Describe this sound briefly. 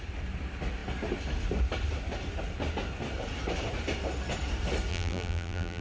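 Passenger train running along the track, heard from aboard a carriage: a steady low rumble with frequent irregular clacks and knocks from the wheels on the rails.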